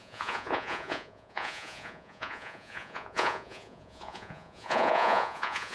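Paper sheets and a clear plastic parts bag rustling and crinkling as they are handled, in a string of irregular rustles. The loudest crinkle comes about four and a half seconds in.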